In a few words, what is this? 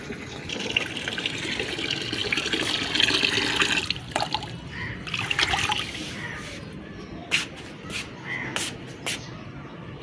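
water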